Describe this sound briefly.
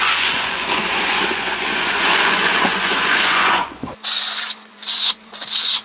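Hand trowel scraping and spreading wet concrete in a countertop form.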